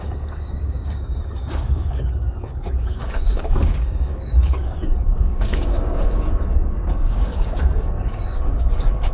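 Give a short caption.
Twin Suzuki outboard motors running at low speed under a steady low rumble.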